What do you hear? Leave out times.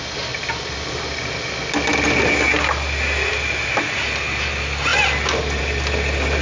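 Electric drive of a heavy 1/14-scale RC4WD mining truck whining steadily as it creeps up a plywood ramp onto a wooden foundation, with several sharp clicks and knocks from the wooden ramp and framing under its weight.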